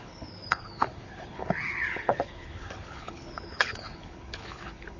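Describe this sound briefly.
Marinated chicken being mixed by hand in a steel bowl, with a spoon clinking on the metal and bursts of wet squelching.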